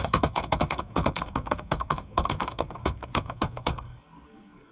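Fast typing on a laptop keyboard: a quick, uneven run of key clicks that stops about four seconds in.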